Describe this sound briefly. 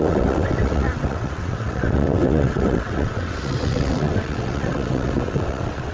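Wind buffeting the microphone over the steady low running of a motor scooter, with snatches of voices now and then.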